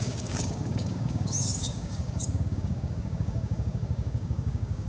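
A steady low engine-like hum with a fine rhythmic pulse, like a motor idling some way off. About one and a half seconds in, a short, high, wavering squeak rises over it, with a few faint clicks before it.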